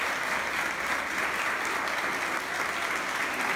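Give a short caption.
A large group of students applauding steadily, a dense clapping that holds at an even level.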